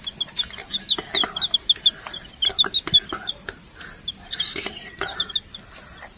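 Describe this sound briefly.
Baby chicks peeping softly in a quick run of short, high peeps, with a few more a little later, over a steady high chirring of crickets. A few light clicks.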